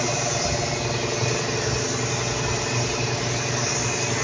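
Gravity-feed paint spray gun hissing steadily with compressed air as it sprays, over a steady machine hum.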